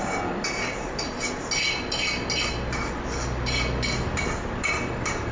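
A spatula scraping and tapping against a black frying pan in a quick series of short strokes, about three a second, as cooked rice is scraped out of the pan into a bowl.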